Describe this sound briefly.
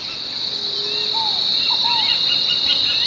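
Birds calling in scrubland, many short repeated calls.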